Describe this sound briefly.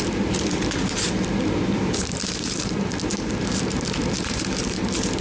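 Plastic onigiri wrapper film crinkling and crackling in the hands as rice balls are wrapped and pressed into their triangular packets, in irregular handling bursts, over a faint steady low hum.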